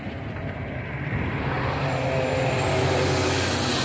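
Road traffic on an expressway: a passing vehicle's engine and tyre noise, building louder from about a second in.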